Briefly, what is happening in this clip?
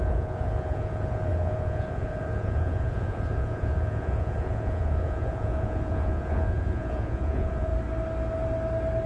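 Inside a Calgary CTrain light-rail car at speed.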